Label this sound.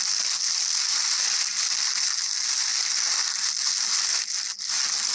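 crinkling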